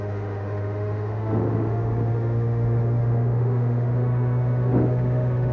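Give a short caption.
Small outboard motor running steadily, driving an inflatable boat along a river.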